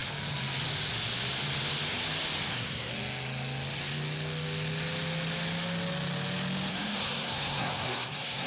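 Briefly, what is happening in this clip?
Several demolition derby cars' engines revving hard and loud, their pitch rising and falling over and over as they overlap.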